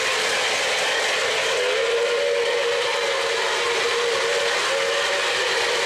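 O-gauge model trains running on three-rail track: a steady rumble of wheels and motors, with a held pitched tone that steps slightly higher about one and a half seconds in.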